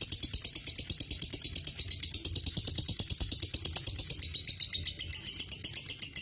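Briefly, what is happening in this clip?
A lovebird's ngekek.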